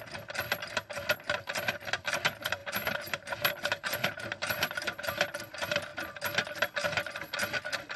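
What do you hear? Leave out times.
Hand pump being worked by its handle: a rapid, continuous run of metallic clicks and rattles from the handle linkage and plunger.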